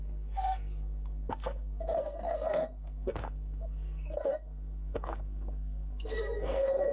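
Drink slurped through a plastic straw: two longer gurgling sucks, the second about five and a half seconds in, with sharp clicks and clinks between them, over a steady low hum.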